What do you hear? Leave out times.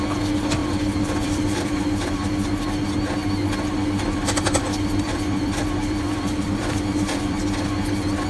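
Electric stand mixer motor running steadily with a constant hum as it kneads bread dough.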